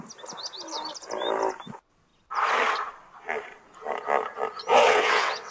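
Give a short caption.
A series of animal calls.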